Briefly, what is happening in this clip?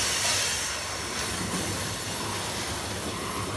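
Freight cars rolling past on steel rails, with rumbling and clatter from the wheels and trucks.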